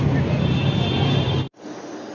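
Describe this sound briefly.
Busy street ambience of road traffic and crowd voices.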